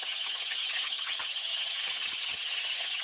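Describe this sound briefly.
Slit green chillies deep-frying in hot oil in a wire spider strainer: a steady sizzle with scattered small crackles and pops.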